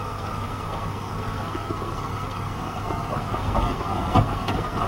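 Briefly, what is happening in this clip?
Miele front-loading washing machine in its first rinse, the drum turning a water-soaked duvet: water sloshing and splashing against the door over a steady low hum.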